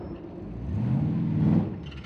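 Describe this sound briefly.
Formula Offroad car's engine running and revving in repeated bursts as it climbs a steep dirt slope.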